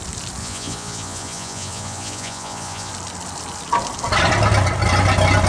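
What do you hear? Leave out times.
Water from a garden hose gushing out of a sterndrive lower unit and splashing onto concrete.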